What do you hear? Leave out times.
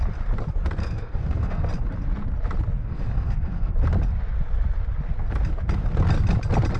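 Mountain bike rolling over a rocky dirt trail: irregular clicks, knocks and rattles from the bike and the bouncing camera mount as the tyres hit stones, over a steady low wind rumble on the microphone.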